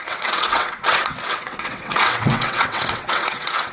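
Irregular rustling and clattering of hands rummaging off-camera through Bean Boozled jelly beans and their packaging to pick one at random.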